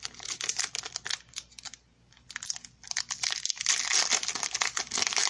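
Foil wrapper of a Pokémon booster pack crinkling and crackling as it is torn open by hand, in bursts with a short pause about one and a half seconds in.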